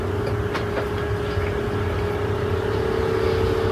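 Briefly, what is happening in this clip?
Steady low hum of a running motor.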